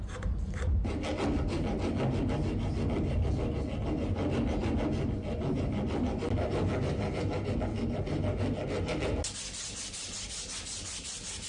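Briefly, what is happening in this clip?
Wood being worked by hand for a new hammer handle.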